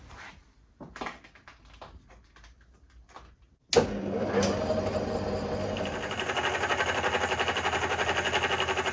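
Elliott milling machine's face cutter machining the end face of a Kawasaki Z1 cylinder head casting, fed slowly. A few faint handling clicks come first. About three and a half seconds in, a loud steady machining sound with a fast, even pulse from the cutter teeth starts suddenly.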